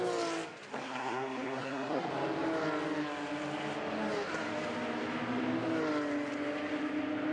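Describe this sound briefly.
Several Porsche race cars running hard on the circuit, their engine notes climbing in pitch as they accelerate toward the listener.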